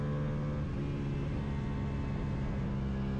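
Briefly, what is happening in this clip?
Suzuki SV650 race bike's V-twin engine at full racing pace, heard from on board.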